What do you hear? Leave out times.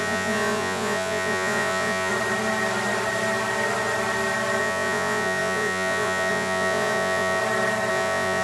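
Small foldable quadcopter drone hovering: the steady whine of its spinning propellers, several held tones with a high one on top, shifting slightly as the drone holds its position.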